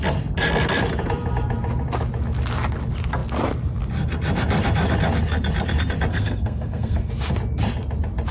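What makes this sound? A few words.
knife on wood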